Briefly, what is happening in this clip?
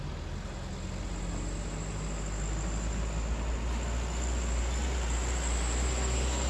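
Diesel engine of a heavily loaded sugarcane truck labouring up a steep winding climb. It grows steadily louder as the truck comes close and passes.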